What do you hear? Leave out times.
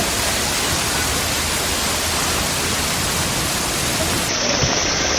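Floodwater running fast down a street: a steady rush of churning water.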